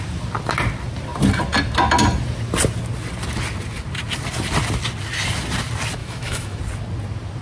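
A few sharp metallic clicks as parts at a car's rear brake caliper bracket are handled, then the rustle of a paper towel wiping the bracket and rotor.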